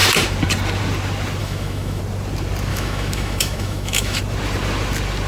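Scissors snipping through foam interfacing: the loudest cuts come right at the start, then a few separate snips past the middle.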